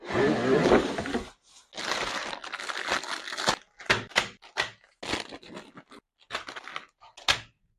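Cardboard box of a brick-building set being opened with a scraping rub, then plastic bags of parts rustling and crinkling as they are pulled out. A string of short crackles and knocks follows as the bags are set down one by one on a table.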